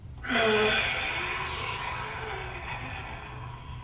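Goju-ryu Sanchin kata breathing: a karateka's long, forceful exhalation through the mouth. It starts about half a second in with a short voiced grunt, then goes on as a hiss that tapers off over about three seconds.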